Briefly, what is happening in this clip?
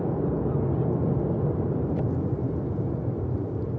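Jet noise from the Red Arrows' formation of BAE Hawk jets, a steady rumble that slowly fades as the formation flies away.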